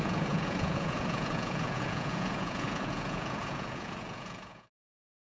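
Airbus A320's CFM56 turbofan engines heard from the ground as the airliner climbs away after takeoff: a steady jet rumble that slowly fades, then cuts off abruptly near the end.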